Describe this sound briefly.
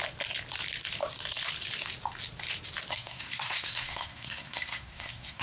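Hands lathering a wet bar of soap: faint, continuous wet squishing and crackling of thick foam, full of tiny pops and clicks.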